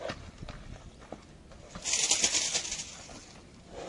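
Silesian horse moving around on a longe line over soft dirt, its hoofbeats dull scattered thuds. About one and a half seconds in comes a loud, high-pitched chattering burst lasting about a second, like birds chirping.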